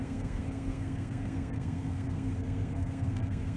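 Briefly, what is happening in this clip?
John Deere S690 combine running while harvesting wheat, heard from inside the cab: a steady low drone with a few constant hum tones.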